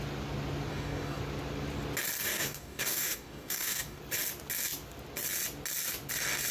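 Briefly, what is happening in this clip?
Stick-welding arc from an E6013 rod fed by three 12-volt batteries in series, laying a tack weld.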